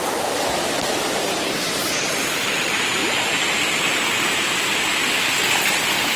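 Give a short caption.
Stream water rushing over rocks, a steady hiss.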